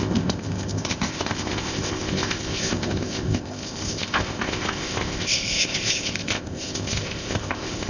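Blocks of reformed gym chalk being crushed and crumbled by hand into powder: dry crunching and crackling with many small sharp snaps. A short burst of hiss about five and a half seconds in.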